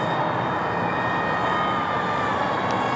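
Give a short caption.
Brushless electric outrunner motor (Power Up 450, 2200kv) spinning a 6x4 propeller on a small foam RC jet in flight.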